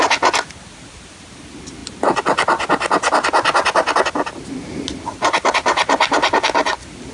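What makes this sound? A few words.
scratchcard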